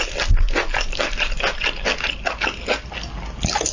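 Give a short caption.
Close-miked chewing of a mouthful of spicy octopus fried rice: rapid wet smacking and squelching mouth sounds.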